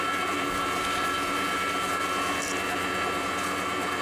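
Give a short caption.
Small electric motor driving a belt-driven miniature rice mill, running at full speed with a steady high whine.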